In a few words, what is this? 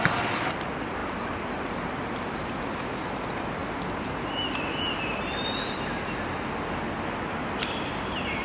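birds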